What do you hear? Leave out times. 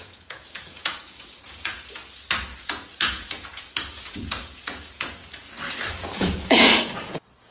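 A puppy's claws scrabbling and tapping on a bathtub as it climbs over the edge: a run of irregular clicks and knocks.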